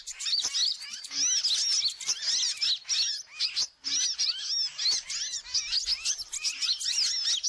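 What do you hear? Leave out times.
Sunbirds chirping and twittering in fast, high-pitched runs, almost without pause. It is a recording played as a lure to call wild sunbirds in.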